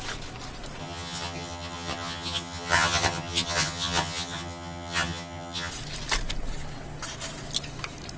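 Eating sounds: chewing, with scattered light clicks of chopsticks and spoons against plastic takeout containers, over a steady low hum.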